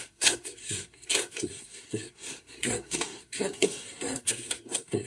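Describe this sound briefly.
Scissors cutting through a paper pattern.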